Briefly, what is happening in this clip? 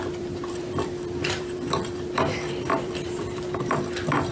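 Thin stirrer clicking and scraping against a small ceramic bowl while bubble solution and food colouring are stirred, in irregular light clicks, over a faint steady hum.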